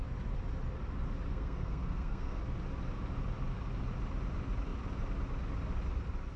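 Street traffic at night: a steady rumble of car and bus engines and tyres on the road, fading out at the very end.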